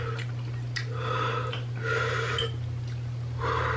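Forks clinking and scraping against ceramic bowls of spicy instant noodles, with several short hissy mouth sounds of eating or breathing in between, over a steady low hum.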